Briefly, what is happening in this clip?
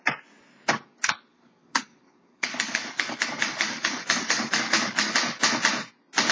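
1950 Underwood Leader manual portable typewriter being typed on, just refurbished.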